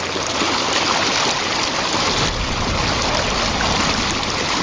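Shallow stream rushing and churning steadily around a person's legs sitting in the current.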